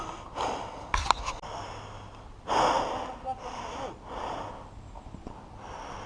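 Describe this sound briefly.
A downhill mountain biker breathing hard close to the camera microphone.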